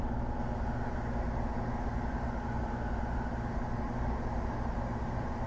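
Heat gun running steadily with an even motor hum and rush of blown air, heating an adhesive-lined heat-shrink boot to shrink it down over the back of a coaxial connector.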